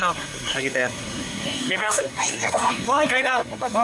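Several people talking in short phrases, over a steady low rumble of road traffic.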